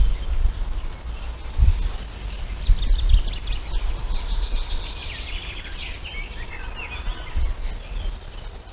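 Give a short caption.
Wild songbirds singing, several overlapping songs of quick chirps and warbles, over a low, uneven rumble.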